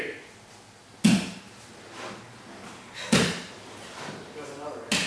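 Three dull thumps about two seconds apart: a body in a gi shifting and landing on a judo mat as a man on his back walks his shoulders and hips across it.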